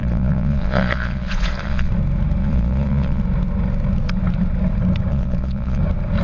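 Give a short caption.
Quad bike (ATV) engine running steadily as it rides through a flooded track, with water splashing around the wheels and sharp ticks of rain and spray hitting the camera.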